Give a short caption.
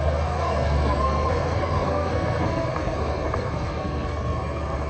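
Shantui DH17 bulldozer's diesel engine running steadily as the dozer pushes soil, its pitch and loudness shifting slightly with the load.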